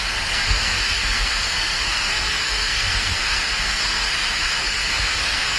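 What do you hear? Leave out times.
Steady rushing of a waterfall cascading over a rock lip into a pool in a narrow rock canyon.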